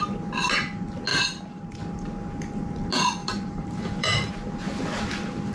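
Cutlery clinking against a dish while eating: several sharp, ringing clinks with a few lighter taps between them, over a faint steady hum.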